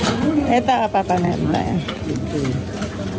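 Indistinct voices of nearby shoppers talking, with a few short clicks and rustles mixed in.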